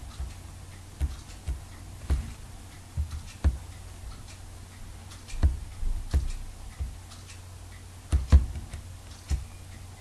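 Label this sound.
mouse click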